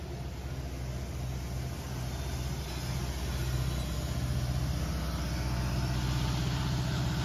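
Diesel locomotive engines giving a low, steady rumble that slowly grows louder as the train comes closer.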